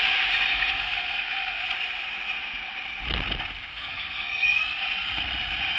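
Onboard sound of an electric race car at speed: the AC Propulsion electric motor's high whine over wind and road noise, easing off about halfway through and rising in pitch again near the end. Two low thumps, the first about three seconds in, the second two seconds later.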